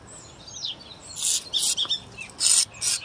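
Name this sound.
aerosol spray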